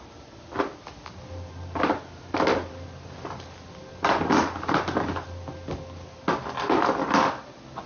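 Small plastic toy figures being rummaged through and knocked against each other: a series of irregular clatters and rustles.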